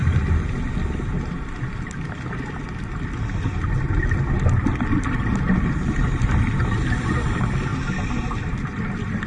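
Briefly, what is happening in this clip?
Underwater ambience picked up by a dive camera: a steady low rumble and hiss, with a few brief brighter bursts along the way.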